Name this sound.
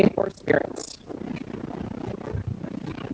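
speech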